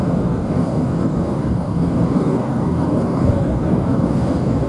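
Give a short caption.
Steady cabin noise inside a Scania K360iB coach cruising on a toll road: a low engine drone with tyre and road rumble.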